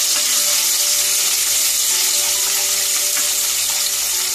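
Chopped onion, ginger, garlic and green chillies frying in hot mustard oil in a kadai: a steady sizzle that eases off slightly toward the end.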